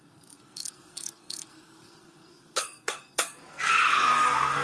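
Crickets chirping in a night ambience, a regular run of short high chirps. Three sharp clicks come about three seconds in, then a loud rushing sound with a falling whine sweeps in.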